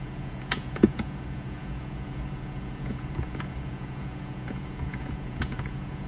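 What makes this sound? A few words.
computer keyboard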